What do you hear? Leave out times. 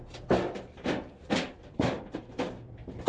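Metal scrap pieces clanking and knocking against each other as they are handled in a dumpster: a long run of sharp knocks at irregular intervals.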